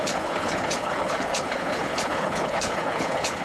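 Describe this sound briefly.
Horizontal water mill running.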